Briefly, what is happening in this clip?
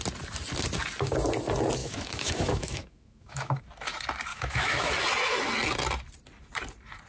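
Gift-wrapping sounds.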